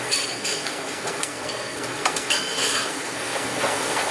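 King crab legs sizzling in garlic butter in a frying pan while being tossed and stirred with a metal spatula and tongs, with scattered clinks and scrapes of the utensils on the pan. The garlic is being cooked until it turns yellow.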